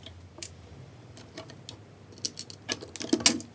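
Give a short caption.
Irregular sharp clicks and light knocks of a cordless drill's plastic parts being handled and fitted together: the trigger switch seated and the two halves of the plastic housing closed up.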